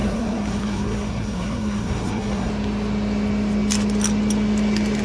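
Rollback tow truck's engine idling with a steady hum. A few sharp clicks about four seconds in, from the tie-down straps being released.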